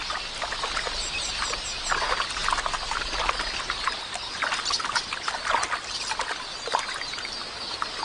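Splashing and churning in shallow water as helmeted terrapins seize quelea, with high squeaking and chirping from the birds.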